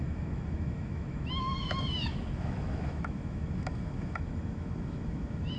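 Mule deer fawn bleating in distress as coyotes threaten it: two mewing bleats about four seconds apart, each under a second and bending slightly up then down in pitch. A few faint sharp clicks fall in between.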